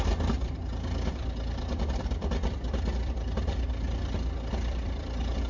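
Claas Dominator 108 combine's diesel engine catching right at the start after a long crank, then running loud and steady as it smokes on the cold start.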